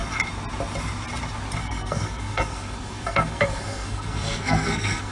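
Wooden spoon knocking and scraping against a cooking pot while whole spices are stirred in hot oil: light, irregular taps, the clearest about two and three seconds in, over a low steady hum.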